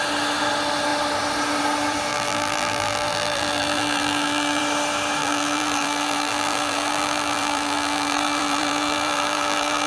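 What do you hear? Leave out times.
CNC router spindle running at a steady speed while its small end mill cuts letter outlines into a wood panel: a constant hum and a high whine over an even rush of cutting noise.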